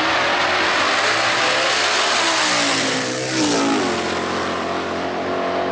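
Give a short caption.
Twin-turbo Holden Commodore drag car running at full throttle down the drag strip.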